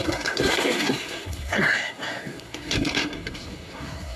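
Water splashing and sloshing beside a small skiff as a hooked redfish is brought in by hand, with a few sharp knocks against the boat about three seconds in. A brief high squeak just before two seconds in is the loudest moment.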